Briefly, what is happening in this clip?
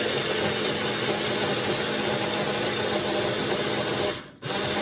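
Personal cup blender running, its motor whirring steadily as it blends soaked sea moss and water into a gel.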